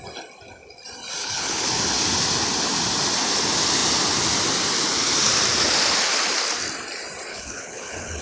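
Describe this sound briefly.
Ocean surf breaking and washing up the shallows in a loud, steady rush that swells and eases as each wave comes in, with a few short lulls between waves.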